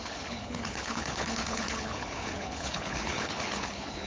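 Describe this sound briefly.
Eastern spot-billed ducks splashing and dabbling in shallow stream water.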